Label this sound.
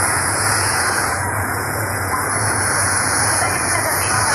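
water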